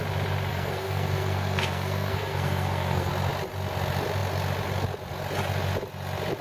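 Compact excavator's diesel engine running steadily, with a few knocks now and then.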